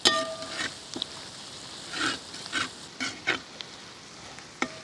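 Sliced onions sizzling in hot oil in a large metal uruli while a perforated steel ladle stirs and scrapes them across the pan. A sharp ringing clink of the ladle on the pan comes about a third of half a second in, followed by several short scraping strokes.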